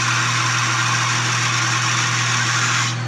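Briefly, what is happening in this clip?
A South Bend 13-inch lathe's motor switches on and runs with a steady hum.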